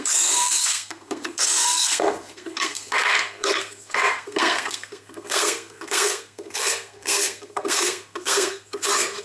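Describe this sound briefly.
Festool cordless drill boring a row of shelf-pin holes in an oak cabinet side through a drilling jig, in many short bursts.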